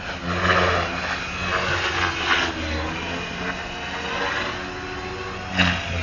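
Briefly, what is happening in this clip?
Electric KDS Agile 5.5 RC helicopter's motor and main rotor spooling up.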